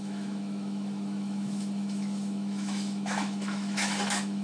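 A steady low mechanical hum, like a fan motor, throughout. Over it, a few brief rustles of a cardboard hair-dye box being handled, between about three and four and a half seconds in.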